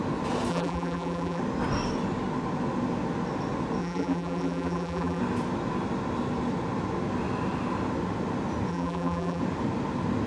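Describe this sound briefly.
Running noise heard inside a JR East 701-series electric train car at speed: a steady rumble of wheels on rail with a constant hum, broken by a few sharp clicks from the track scattered along the way.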